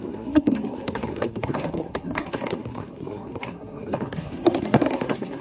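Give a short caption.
Glass marbles rolling down a cardboard marble run: a steady rumble with frequent small clicks and knocks.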